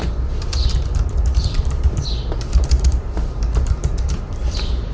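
Keys tapped on a computer keyboard, a run of quick clicks as a folder name is typed, busiest in the middle. Short high chirps repeat in the background.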